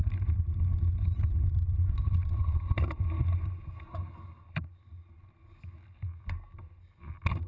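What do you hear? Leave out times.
Wind buffeting and trail rumble on an action camera's microphone as a mountain bike rides a dirt forest trail.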